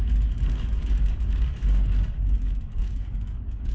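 Volkswagen Kombi motorhome driving on an unpaved road: a steady low rumble of engine and road noise heard from inside the cab.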